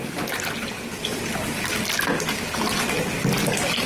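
Wooden spoon stirring a bucket of milky gelatin mixture: the liquid sloshes, with a few light knocks of the spoon against the plastic bucket.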